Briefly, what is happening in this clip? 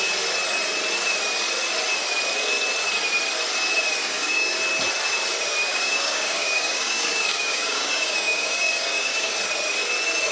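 Old Phonola electric floor polisher running steadily, its hard-bristle brushes spinning on a waxed marble floor to spread the wax evenly. The motor gives a high whine that wavers slightly in pitch as the machine is pushed around.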